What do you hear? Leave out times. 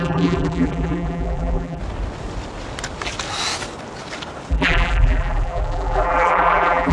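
War-film battle sound: scattered gunshots throughout, with several heavy explosions.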